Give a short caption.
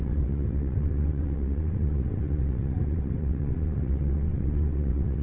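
Steady low rumble of engines and rushing air heard inside an Airbus A321neo cabin on final approach, flaps extended.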